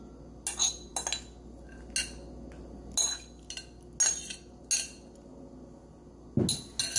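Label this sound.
spoon and bowl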